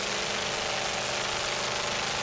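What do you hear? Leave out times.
Ford flathead V8 running steadily at idle during a test fire: a loud, even engine note with no breaks.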